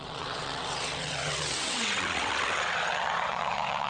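P-51 Mustang's V12 piston engine during a flypast: a steady propeller drone that drops in pitch about two seconds in as the plane passes, with a rushing noise over it.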